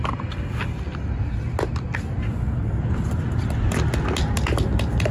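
Light taps and clicks of silicone pop-it fidget toys and small plastic toys being set down in a pile on concrete, scattered at first and coming more often near the end, over a low steady rumble.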